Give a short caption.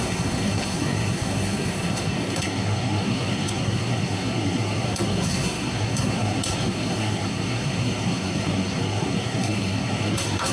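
Shrimp sizzling on a steel teppanyaki griddle, with scattered clicks and scrapes of metal spatulas on the plate over a steady low hum.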